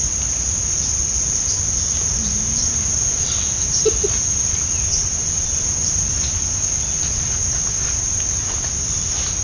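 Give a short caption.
Steady high-pitched drone of a forest insect chorus.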